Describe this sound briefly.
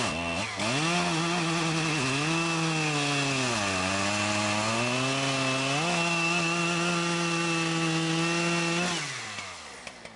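Husqvarna 3120XP two-stroke chainsaw starting, revving briefly and settling to a pulsing idle.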